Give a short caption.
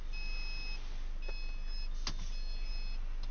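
Dump truck's diesel engine running steadily, heard from inside the cab.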